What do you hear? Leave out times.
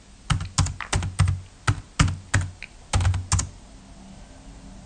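Keystrokes on a computer keyboard typing a terminal command.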